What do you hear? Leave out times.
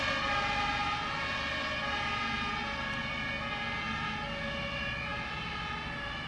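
Fire engine, a Dutch aerial ladder truck, approaching with a low engine and tyre rumble.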